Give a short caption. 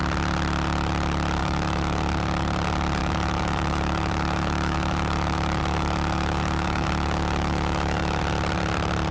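Harley-Davidson CVO's Twin Cam V-twin engine running at a steady cruising speed, heard from on board.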